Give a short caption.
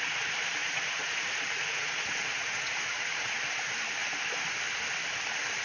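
Steady rushing water of a small waterfall and rocky stream.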